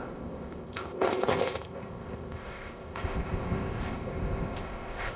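A single sharp crash about a second in, with a brief glassy, clinking ring, over a low steady hum; a small click near the end.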